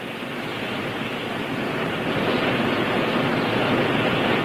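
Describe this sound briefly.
Rocket sled on a high-speed run down the track: a steady rushing noise from its rocket motors and spray.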